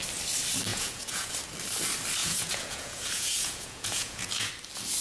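A sheet of paper being folded and pressed flat by hand on a wooden tabletop: on-and-off rustling and sliding, with a sharper crackle of the paper about four and a half seconds in.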